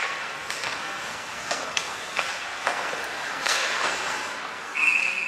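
Ice hockey rink sound: an even arena hubbub with sharp clacks of sticks on the puck and boards, then a single steady high referee's whistle for just under a second near the end.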